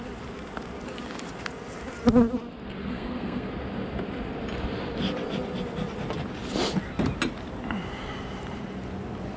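Honeybees buzzing in a steady hum around an opened hive. A loud knock comes about two seconds in, and a short hiss with a few clicks a little after the middle.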